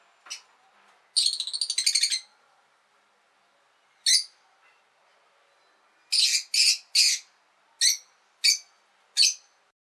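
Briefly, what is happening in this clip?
Peach-faced lovebird calling.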